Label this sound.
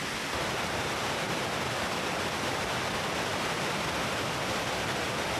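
stream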